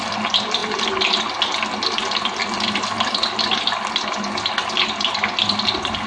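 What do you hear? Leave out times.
Battered fish pieces deep-frying in hot oil in a wok over a medium flame: a steady sizzle dotted with many small crackles and pops.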